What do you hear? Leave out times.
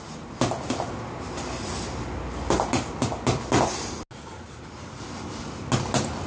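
Boxing gloves punching a reflex ball hung on a cord, in irregular sharp smacks, often two or three in quick succession, with gaps between combinations.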